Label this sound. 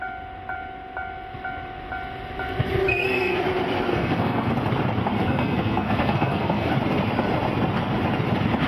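freight train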